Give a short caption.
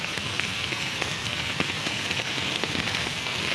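Heavy rain falling steadily, an even hiss of drops that keeps up without let-up.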